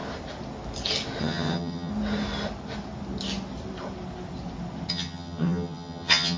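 A metal spoon scraping and clinking against a ceramic bowl while eating, with a few sharp clinks, the loudest about six seconds in. A low steady hum runs under the middle part.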